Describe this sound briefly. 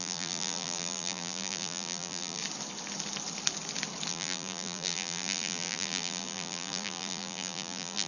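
Onion rings and a patty frying in a pan over a campfire: a loud, steady sizzle.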